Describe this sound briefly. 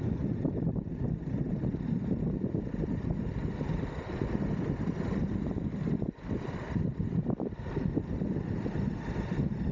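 Continuous low rumble of wind buffeting the microphone and wheels rolling on the road while riding an Exway Atlas Pro 4WD electric skateboard.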